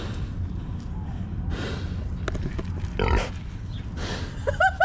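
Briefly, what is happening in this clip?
A large domestic pig grunting close to the camera, with two loud grunts.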